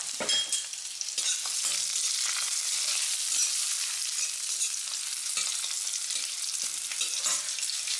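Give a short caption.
Crushed garlic, ginger, green chillies and bay leaf sizzling in hot butter and oil in a stainless-steel kadai. A slotted spatula scrapes against the pan as it stirs.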